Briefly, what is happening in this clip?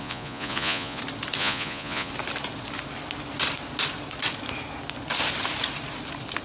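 Irregular close crackling and rustling from a honey hunter's smouldering smoke torch held under a wild honeybee comb, over a faint steady hum of the bee colony.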